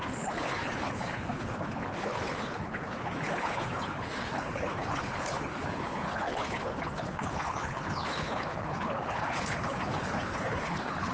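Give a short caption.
Outdoor ambience over standing floodwater: a steady wash of noise with scattered light clicks and small splashes, and a few short, faint bird chirps.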